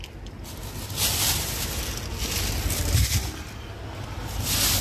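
Plastic grocery bags rustling as shopping is loaded into a car, in a few short bursts with a thump about three seconds in, over a steady low rumble.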